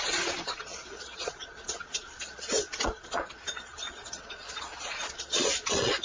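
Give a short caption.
Close-up eating sounds: chopsticks clicking against plates and a glass bowl, and chewing and slurping of cold vermicelli noodles and steamed dumplings. A few louder slurps are spread through.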